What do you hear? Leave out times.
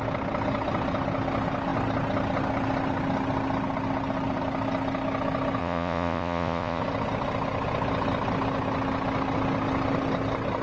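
Scania R500 Euro 6 truck's diesel engine idling steadily, with an even, unchanging hum.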